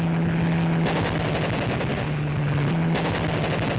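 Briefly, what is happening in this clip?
Hawker Hurricane fighters' Rolls-Royce Merlin V12 engines running hard on low strafing passes.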